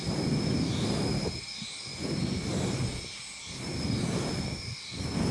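Hands stroking and rubbing over the microphone in slow, repeated passes that mimic head pats, each pass a deep rumbling swell; about five strokes.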